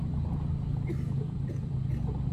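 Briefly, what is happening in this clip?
Small pickup engine running at low revs as it creeps over a rough gravel road, a steady low hum with light scattered clicks.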